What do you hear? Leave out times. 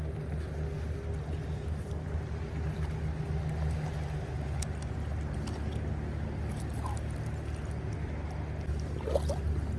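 Creek water running steadily over a stony bed, heard as an even rush with a low rumble underneath.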